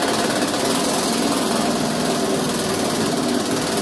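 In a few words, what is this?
power tool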